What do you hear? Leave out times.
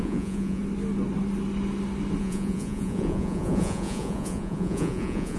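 Steady running vehicle noise: a constant low hum over a rumble.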